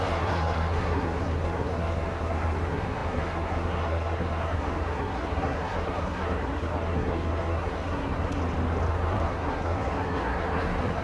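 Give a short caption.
Steady low rumble with an even hiss over it, unbroken throughout.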